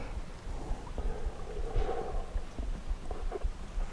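Soft footsteps scuffing and crunching on a sandy dirt trail, faint and irregular.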